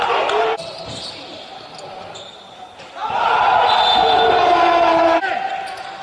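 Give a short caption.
Handball game sound on an indoor court: the ball bouncing and players calling out, heard in three short stretches that each cut off abruptly.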